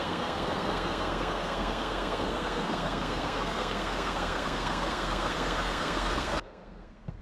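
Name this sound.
stream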